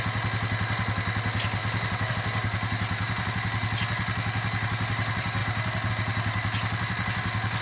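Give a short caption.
Honda Rancher 350 ATV's single-cylinder four-stroke engine idling steadily.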